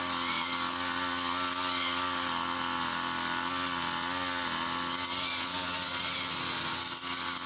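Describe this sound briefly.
Backpack brush cutter's petrol engine running steadily while its blade cuts grass.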